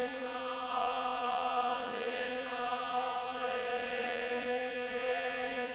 Buddhist monks doing their chants in a temple. (roland r-07)